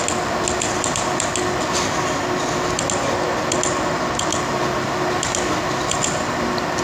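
About twenty light, sharp clicks in irregular small clusters, like keys or buttons being tapped, over a faint steady hum of room tone.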